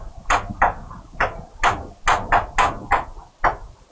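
A series of about a dozen short, sharp taps or clicks at an uneven pace.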